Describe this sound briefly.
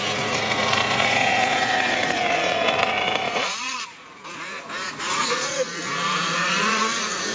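Small two-stroke RC car engine, an OBR Hybrid 34 with a reed-valve crankcase, running at high revs with its pitch falling slowly.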